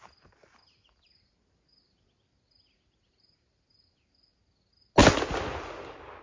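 A single 12-gauge shotgun shot a little over four and a half seconds in, fired with a Browning Wicked Wing XD steel duck load at a patterning target. The boom rolls away over about two seconds. Before it, faint insect chirps repeat steadily.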